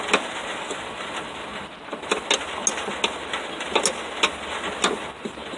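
A ratcheting open-end wrench working a flare nut on a clutch master cylinder line, giving about nine sharp metallic clicks at irregular intervals, the loudest about two and a half seconds in.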